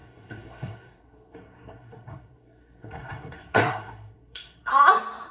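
Light knocks and clatter of things being handled at a kitchen refrigerator, its door and shelves, with one sharper knock about three and a half seconds in.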